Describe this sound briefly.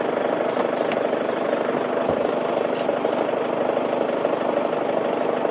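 A vehicle engine idling steadily.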